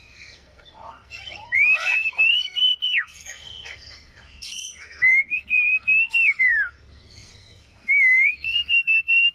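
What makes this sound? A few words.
parrot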